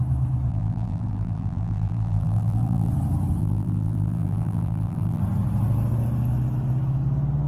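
Pickup truck engine running with a steady, deep exhaust note. Its pitch rises a little from about two and a half seconds in, then holds. The sound drops out abruptly for a moment near the end.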